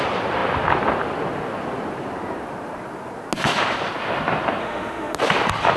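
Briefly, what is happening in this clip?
Professional 1.3G aerial firework shells bursting.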